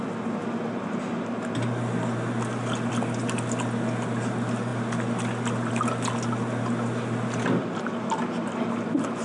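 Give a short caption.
Drinking-fountain water running and dripping, with scattered small clicks and splashes.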